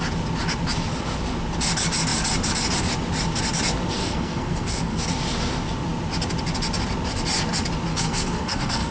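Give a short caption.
Thick felt-tip marker stroking across a large paper pad in many short scratchy strokes as solid black areas are filled in.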